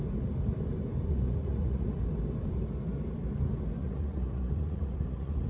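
Steady low rumble of a Trane heat-pump rooftop unit running on a fan-only call: the supply blower is on and the compressor is off.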